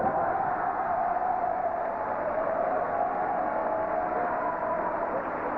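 Large arena crowd cheering and shouting continuously, with many voices holding drawn-out calls that waver in pitch.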